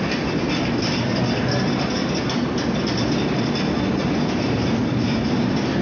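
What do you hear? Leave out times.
Rajdhani Express LHB passenger coaches rolling slowly out of the station: a steady rumble of wheels on rail with light, irregular clicks.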